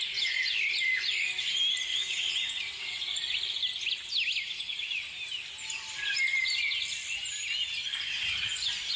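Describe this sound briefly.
Many small birds chirping at once, a dense, unbroken stream of short high chirps, with a faint steady hum underneath.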